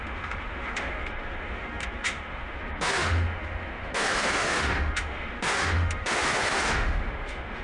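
Bersa Thunder .380 pistol fired five times, the first about three seconds in and then roughly a second apart, with a pair close together in the middle. Each shot overloads the microphone into a long, distorted blast that echoes in the indoor range.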